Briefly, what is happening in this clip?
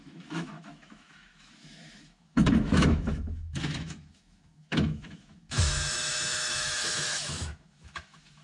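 Hard plastic trim of a Land Rover Discovery 1's center console knocking and clattering as it is worked loose and pulled out.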